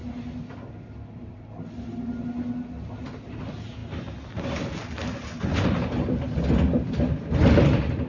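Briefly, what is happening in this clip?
Electric bus heard from inside the cabin.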